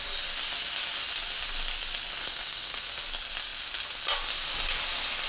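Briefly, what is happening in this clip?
Strips of L.A.-cut beef short ribs sizzling as they are laid one by one on a hot electric grill pan. The sizzle grows louder in steps as more strips go on, with a few sharp clicks of the tongs against the pan.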